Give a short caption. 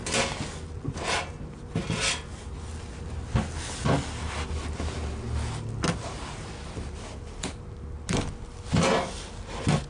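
Mini flint sparker struck again and again to throw sparks onto tinder tabs.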